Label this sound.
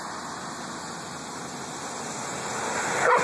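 dog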